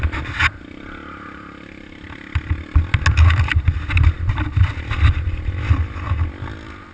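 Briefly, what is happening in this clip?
Quad (ATV) engine: a low rumble with scattered knocks, dropping to near silence.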